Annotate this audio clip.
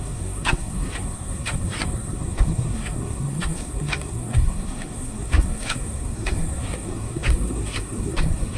Sandy Footsteps and scrapes
Walking sounds through sand
feet, foot, footstep, footsteps, sand, step, steps, walk, walking